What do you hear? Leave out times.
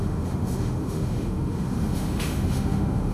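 Car moving off and driving, heard from inside the cabin.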